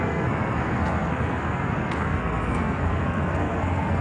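Steady road traffic noise: a continuous low rumble with a hiss above it.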